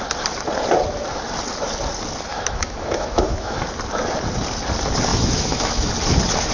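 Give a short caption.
Wind buffeting an action camera's microphone on a moving mountain bike, a steady rushing noise with a low rumble and a few faint knocks from the bike on the trail.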